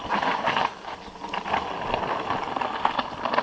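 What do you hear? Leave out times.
Mountain bike tyres rolling and crunching over dry, loose gravel and rock on a steep descent, with irregular small clicks and rattles from the bike.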